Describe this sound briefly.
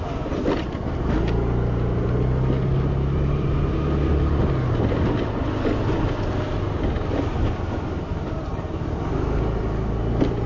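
Yamaha Fascino scooter's engine running while riding, its pitch rising and easing several times as the throttle opens and closes, over a steady rushing noise.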